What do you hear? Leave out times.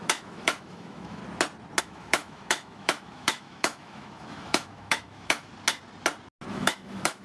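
Hammer blows ringing on a steel anvil as red-hot rebar is forged into blacksmith tongs, with a sledgehammer struck alongside the hand hammer.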